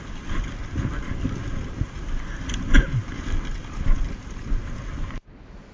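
Wind buffeting the microphone: an uneven low rumble with a few knocks, cutting off abruptly shortly before the end.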